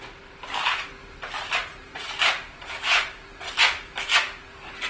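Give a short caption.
Steel wall-finishing blade scraping and spreading a white coat over a rough cement wall.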